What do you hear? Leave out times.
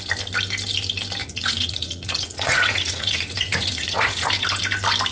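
Breaded tuna and cauliflower balls frying in shallow sunflower oil in a stainless steel pan.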